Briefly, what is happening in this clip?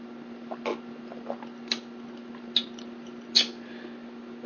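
Close-miked eating: scattered wet mouth smacks and clicks of chewing, in small clusters with pauses between, over a faint steady hum.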